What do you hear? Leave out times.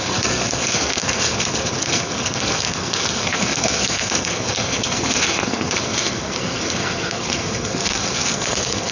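Dry brush and dead twigs rustling and crackling, with many small sharp snaps at irregular moments, as a dog pushes through the thicket.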